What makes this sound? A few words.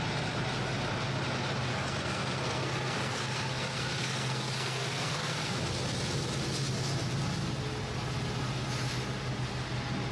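freight train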